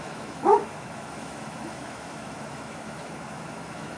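Black Labrador whimpering twice in its sleep: two short whines well under a second apart, followed by a faint steady room hiss.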